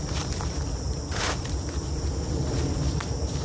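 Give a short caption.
Footsteps through dry leaf litter and brush, with scattered sharp snaps of twigs. Behind them, insects keep up a steady high drone.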